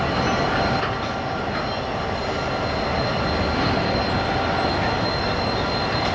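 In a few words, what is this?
freight train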